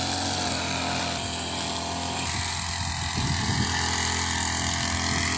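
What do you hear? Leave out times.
Wheeled trolley brushcutter's 52 cc two-stroke engine running at high speed while its cutter clears dry grass.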